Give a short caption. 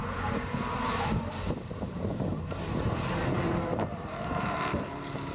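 Prodrive Subaru Impreza WRC rally car's turbocharged flat-four engine driven hard. The engine note climbs and drops repeatedly as it revs up through the gears and comes off the throttle, with several sharp cracks.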